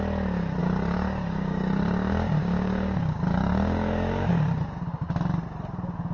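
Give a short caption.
Suzuki DR single-cylinder dual-sport motorcycle engine revving up and down repeatedly as the rider tries to get the bike out of the mud.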